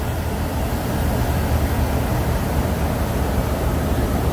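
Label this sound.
traffic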